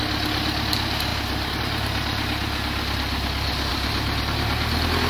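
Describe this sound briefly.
Large engine running steadily.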